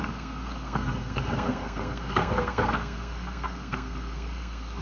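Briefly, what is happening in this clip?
Doosan DX140W wheeled excavator's diesel engine running steadily while its bucket digs into a rocky hillside.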